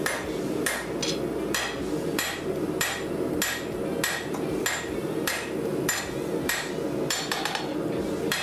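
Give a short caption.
Hand hammer striking red-hot 1¼-inch rebar on a steel anvil, forging it out.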